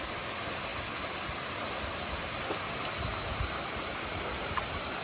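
Steady rush of a waterfall pouring into a rock pool, an even sound of falling water with no break.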